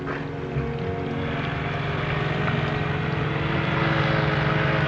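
Outboard motor on an inflatable rubber raft running at speed, with the rush of the hull over the water, growing steadily louder as it comes closer.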